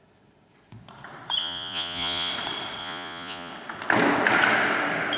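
Table tennis rally: sharp clicks of the ball on bats and table starting about a second in, with ringing pings. A louder, longer burst of noise comes about four seconds in.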